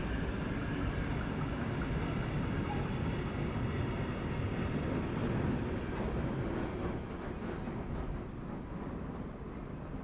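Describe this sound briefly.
A train passing on the line.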